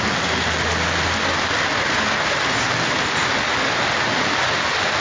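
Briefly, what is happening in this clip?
Heavy rain pouring steadily onto a grassy garden and potted plants, an even hiss.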